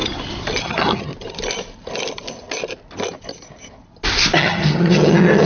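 Ceramic glaze test tiles clicking and scraping against each other as they are sorted by hand in a plastic bin. About three and a half seconds in, this gives way abruptly to the steady rumble of a wheeled dolly rolling across the floor.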